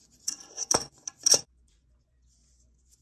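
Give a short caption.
Cloth anode bag rustling and scraping as it is worked over a metal mesh anode cage. Several sharp clicks and knocks follow as the cage and plastic tubs are handled and set down.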